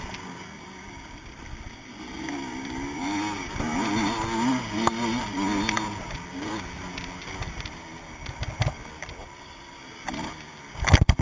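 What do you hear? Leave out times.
Vintage motocross bike's engine, heard from on board, revving up and dropping off again and again as it is ridden hard round a dirt track.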